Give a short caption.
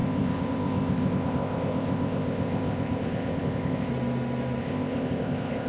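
Steady electrical hum of a running appliance motor, low and unchanging, with a thin high tone held over it and a few faint clicks now and then.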